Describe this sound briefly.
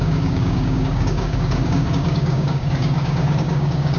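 Harley-Davidson Twin Cam 107 big-bore V-twin with Fueling 574 cams and true dual exhaust, running loud.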